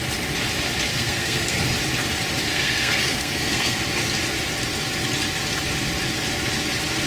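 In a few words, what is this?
rain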